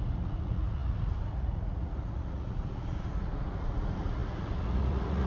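Honda PCX 160 scooter's single-cylinder engine running at low speed in traffic, with road noise: a steady low drone that grows louder near the end.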